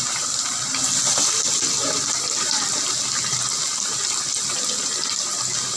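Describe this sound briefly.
Mutton keema vadas deep-frying in hot oil: a steady sizzle with fine crackling pops.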